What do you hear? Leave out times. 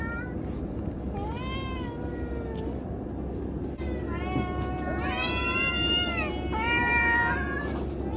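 Several domestic cats meowing again and again, with some calls overlapping.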